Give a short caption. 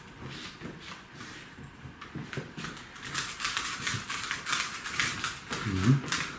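Kittens playing with a feather wand toy on an upholstered cat-tree shelf.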